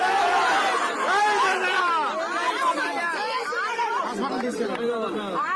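A woman crying out and shouting in distress, loud and high-pitched, with other voices talking over her in a crowd.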